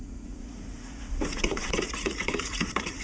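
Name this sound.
fork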